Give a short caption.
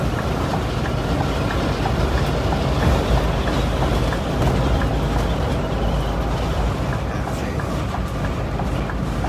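Steady drone of a Scania K360iB coach's rear-mounted diesel engine with tyre and road noise, heard from the driver's cab while cruising on a motorway.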